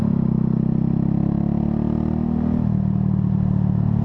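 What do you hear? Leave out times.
Buell Blast motorcycle's single-cylinder engine running on the road, freshly fitted with a new carburetor jet kit.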